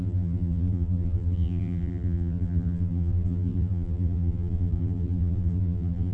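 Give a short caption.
Jet airliner cabin noise during the takeoff run and initial climb: the engines at takeoff thrust give a steady deep rumble.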